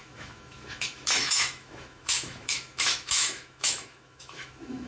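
A Canik TP9SA 9 mm pistol firing a string of about six or seven shots over roughly three seconds, unevenly spaced, each a sharp crack ringing briefly in the indoor range.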